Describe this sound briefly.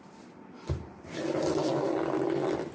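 Hands handling a cloth collar and scissors on a table: a sharp click, a knock.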